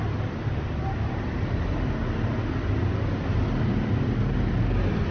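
A low, steady rumbling hum that grows somewhat louder toward the end, with no distinct splashes or knocks.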